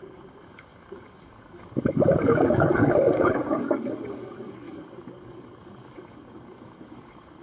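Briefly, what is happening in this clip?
Scuba diver's regulator exhaling, heard underwater.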